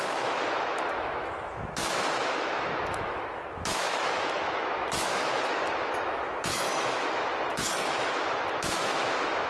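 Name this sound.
pistol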